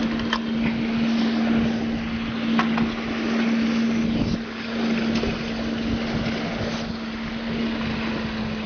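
Boat engine running steadily with a constant hum, while wind buffets the microphone.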